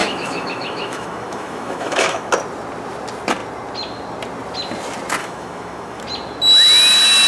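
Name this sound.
drill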